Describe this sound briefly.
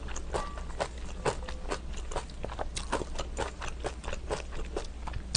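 Close-miked chewing of kimchi, a quick run of crisp crunching clicks with wet mouth sounds, as in eating ASMR.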